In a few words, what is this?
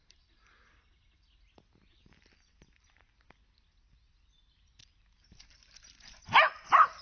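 dog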